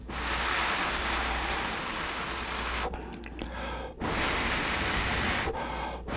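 A man slurping instant ramyeon noodles off chopsticks: a long slurp, then two shorter ones, with brief pauses between.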